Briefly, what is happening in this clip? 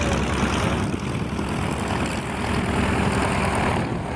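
A de Havilland Canada DHC-4 Caribou's two Pratt & Whitney R-2000 radial engines and propellers running as the aircraft lands and rolls out along the runway: a steady engine and propeller drone.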